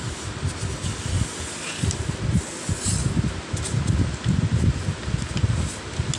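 A sheet of paper rustling and being creased flat by hand on a tabletop, with soft rustles and ticks, clearest about two and a half seconds in. Under it a room fan runs with an uneven low rumble, which is the loudest sound.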